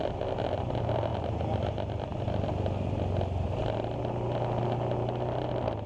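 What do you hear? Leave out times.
Scooter engine running steadily under heavy wind rush on the microphone as the scooter rides along.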